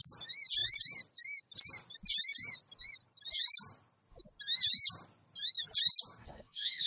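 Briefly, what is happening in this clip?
Olive-backed sunbird (sogon) giving shrill, excited calls of the kind used as a lure.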